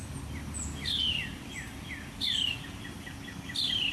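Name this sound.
bird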